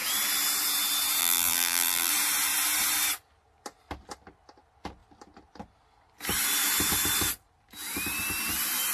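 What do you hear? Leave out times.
Cordless drill/driver running in reverse, backing screws out of a door frame.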